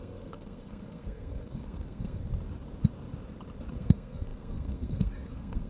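Wind rumbling on the microphone, with dull thuds from a cantering horse's hooves on the sand arena. The thuds grow as the horse comes closer, the loudest about two and a half and three and a half seconds in.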